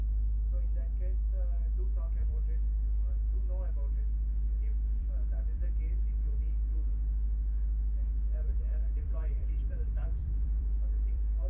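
A man talking over the loud, steady low drone of a boat's engine, heard inside the wheelhouse.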